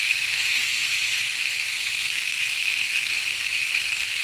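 Chicken pieces and sliced onions sizzling steadily in a hot frying pan, with chopped tomatoes just added.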